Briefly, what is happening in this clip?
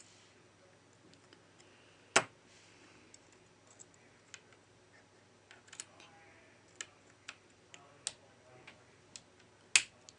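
Small, sharp clicks and ticks of fine metal tweezers working on a smartphone motherboard's camera modules and connectors, irregular and sparse.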